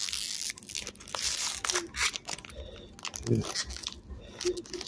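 A Topps 2023 Heritage baseball card pack being torn open close to the microphone: the printed wrapper tears and crinkles in irregular crackles as it is peeled back from the cards.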